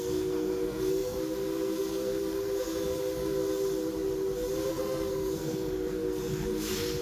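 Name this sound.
train whistle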